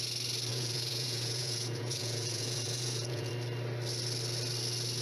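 Lathe running with a steady motor hum while a wad of wet aluminum foil is pressed against the spinning, pitted nickel-plated rim of an antique sewing-machine handwheel, giving a loud hissing scrub. The scrubbing lifts off briefly twice, once about one and a half seconds in and again around three seconds in.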